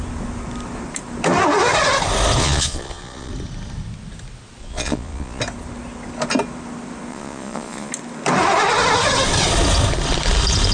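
1984 Ford LTD Crown Victoria's 302 V8 being started twice: each time it cranks, catches and runs for a second or two, then putters out and dies. It will not keep running even with the ignition timing freshly set to 10–20 degrees, and the owner is unsure whether it is getting too much fuel or not enough. A few sharp clicks come between the two attempts.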